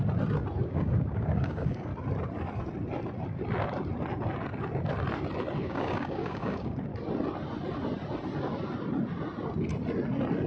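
Wind buffeting the microphone on a Suzuki scooter moving at speed, over the steady drone of its engine and tyres.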